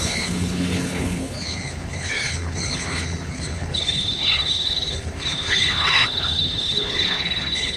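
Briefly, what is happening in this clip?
Many aviary birds calling: a busy mix of chirps and squawks.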